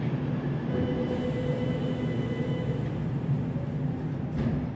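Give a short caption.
Seoul Subway Line 9 train standing at an underground platform, its equipment giving a steady low hum.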